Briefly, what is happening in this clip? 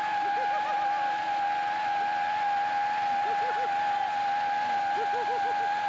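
Toro riding lawn mower's engine running hard while the mower is chained in place for a bleach burnout.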